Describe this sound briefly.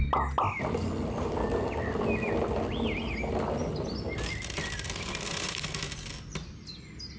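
Rustling and scraping of small props being handled and set down on sand.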